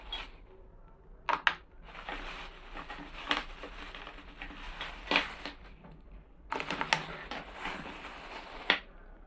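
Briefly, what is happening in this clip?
Plastic letter-shaped cutters clicking and tapping on a plastic cutting board as they are handled and pressed through thin melon slices.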